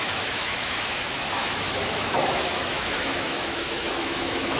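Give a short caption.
High-pressure water jets of a Mark VII AquaJet touchless car wash arch spraying a car: a steady hiss of spray, broken by a few short sharp sounds.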